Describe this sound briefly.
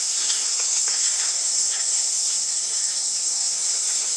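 Steady high-pitched drone of an insect chorus, with occasional brief rustles and clicks of leaves and branches.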